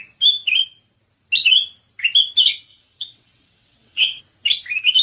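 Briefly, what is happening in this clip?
Kutilang emas (ruby-throated bulbul) singing vigorously.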